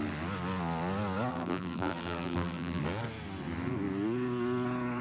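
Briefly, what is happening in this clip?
Yamaha four-stroke motocross bikes revving hard, the engine pitch rising and falling again and again as the throttle is opened and chopped. More than one bike can be heard at once.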